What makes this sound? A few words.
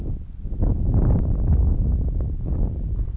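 wind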